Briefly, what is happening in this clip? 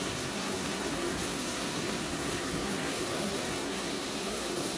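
Boeing 737 freighter's jet engines running steadily on the apron, a constant even roar and hiss with no rise or fall.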